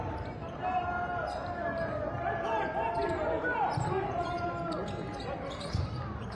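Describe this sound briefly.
A basketball being dribbled on a hardwood court, making repeated sharp bounces, under the voices of an arena crowd.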